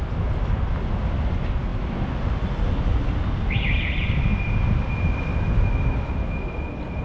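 Riding-camera audio of urban cycling: steady low rumble of wind on the microphone and passing traffic. About three and a half seconds in, a steady high-pitched tone starts and holds.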